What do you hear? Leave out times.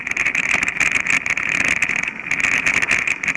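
Mountain bike rolling fast over a rough dirt trail, heard from a camera riding on the bike or rider: a steady rushing noise with frequent rattles and knocks as it goes over bumps.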